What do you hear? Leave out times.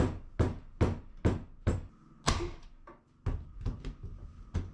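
Sharp knocks on hardwood floorboards as they are fitted.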